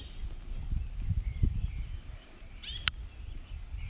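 Bird calls from the riverside trees: short curving notes heard near the start and again about three seconds in, with a fainter call between, over a low rumbling background noise. A single sharp click comes about three seconds in.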